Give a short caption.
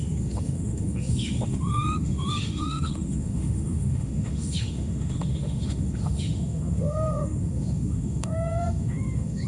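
Short chirping animal calls, repeated many times in quick runs, over a steady low rumbling background. A thin steady high tone runs underneath.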